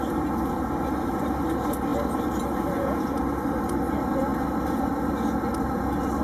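Steady drone of an Airbus A320's cabin in flight: jet engine and airflow noise heard from a passenger seat, even and unchanging.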